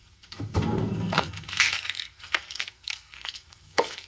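A desk drawer being searched: small objects clatter and rattle for a second and a half, followed by several light clicks.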